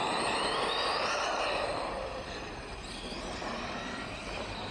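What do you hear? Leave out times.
Electric RC trucks running on a dirt track: motor whine rising and falling with tyre noise on the dirt.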